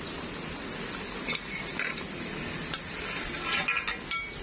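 A metal spoon clinks and scrapes against a ceramic bowl and a metal wok as peeled balut duck eggs are tipped into the sauce. There are several sharp clinks, a few briefly ringing, and most of them come in the second half, over a steady hiss.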